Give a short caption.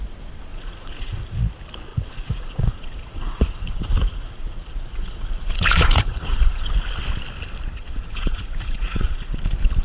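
Fast river current rushing and sloshing right at a camera held at water level. Low knocks of water strike it throughout.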